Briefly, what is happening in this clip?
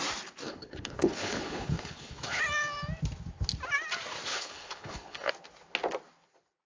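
A domestic cat meowing.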